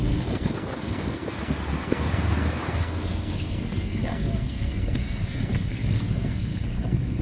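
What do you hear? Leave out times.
Steady low rumble of a car moving slowly, heard from inside the cabin.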